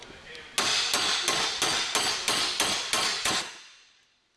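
Heavy hammer striking a steel plate clamped in a bench vise, about nine blows at roughly three a second, bending the plate cold. The blows stop a little over halfway through.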